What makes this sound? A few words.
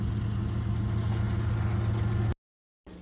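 freight train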